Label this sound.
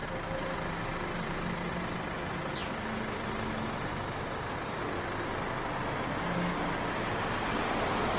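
traffic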